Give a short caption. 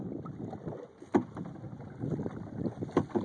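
Canoe paddling.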